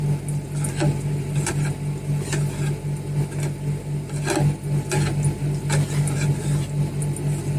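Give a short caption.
Spoon stirring a liquid cornstarch mixture in a plastic bowl, faint scraping and clicking against the bowl's sides.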